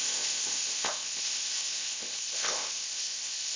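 Sliced onions sizzling in very hot, almost smoking oil in a frying pan, with a steady hiss, and a few brief scrapes as they are stirred with a wooden spoon.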